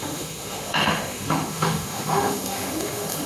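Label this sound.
plate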